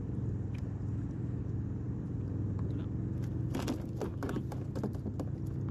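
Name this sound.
measuring board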